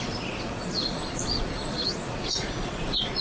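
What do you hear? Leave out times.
Small songbirds chirping: many short, high, sharp calls scattered irregularly. A few lower notes come in two brief runs, over a quiet background hiss.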